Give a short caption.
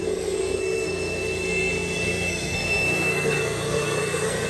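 A wet/dry shop vacuum and a pressure washer running together: a steady drone with a thin, constant high whine.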